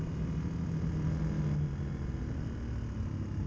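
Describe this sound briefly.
Motorcycle engine running at road speed under heavy wind noise on the microphone.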